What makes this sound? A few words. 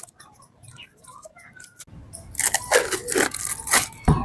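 adhesive tape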